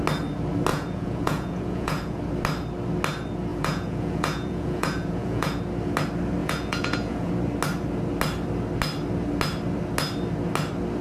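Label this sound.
hammer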